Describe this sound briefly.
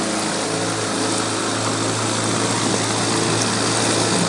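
Suzuki outboard motor running at a steady speed, driving a boat across open water, with the rush of the wake and water under it.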